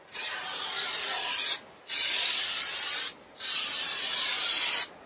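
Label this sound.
spray can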